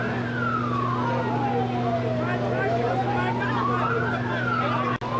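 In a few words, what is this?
siren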